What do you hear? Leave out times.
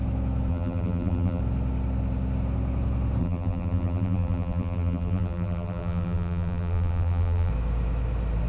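Fendt Favorit 818 tractor engine running steadily, heard with the drive noise of the tractor.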